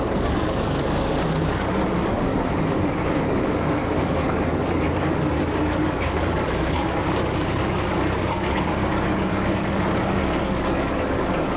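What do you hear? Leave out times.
Jessop road roller's diesel engine running steadily while the roller is driven.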